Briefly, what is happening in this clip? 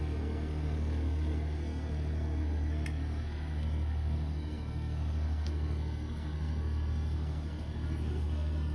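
A machine running with a steady low hum.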